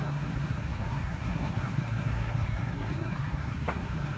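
A car engine idling: a steady low hum, with one short click near the end.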